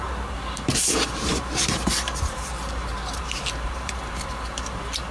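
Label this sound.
packaging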